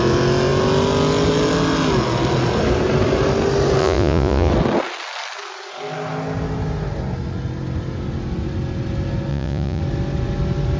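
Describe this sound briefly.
Supercharged V8 muscle cars accelerating hard at wide-open throttle in a roll race: the engine pitch climbs through the gears, dropping at each upshift. After a brief cut, one car keeps pulling in a high gear with a steady, slowly rising engine note.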